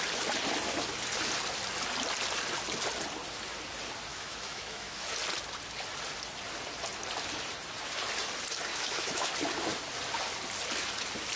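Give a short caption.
Moving water trickling and splashing steadily, swelling a little louder now and then.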